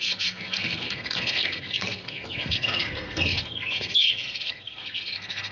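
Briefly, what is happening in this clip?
Budgerigars chattering: a dense, continuous mix of warbles and chirps.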